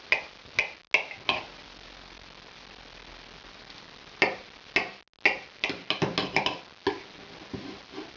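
Kitchen knife cutting through set pork aspic on a glass plate, with sharp clicks and taps as the blade meets the plate: a few spaced clicks at first, then a quicker run of them past the middle.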